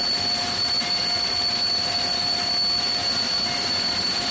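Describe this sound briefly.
Vickers Vanguard's Rolls-Royce Tyne turboprop engines running at a steady setting: a loud, even rush of engine noise with a steady high-pitched whine over it.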